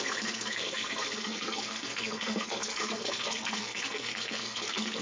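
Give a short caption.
Water splashing steadily into an indoor koi tank, a constant stream of fine splashes with a low steady hum under it.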